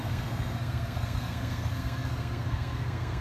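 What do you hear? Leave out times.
Amtrak Surfliner's EMD F59PHI diesel locomotive running beside the platform with a steady low drone as the train pulls out.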